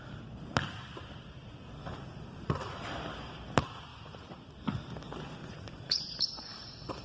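Basketball bouncing on a hardwood gym floor: about five separate, sharp bounces, each a second or more apart. A brief high squeak comes a little past the middle.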